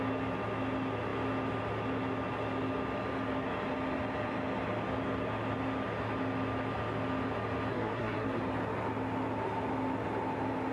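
Steady jet cabin noise inside a Bombardier CRJ-200 in flight, from its rear-mounted General Electric CF34 turbofans and the airflow over the fuselage. A low hum under it pulses evenly about twice a second.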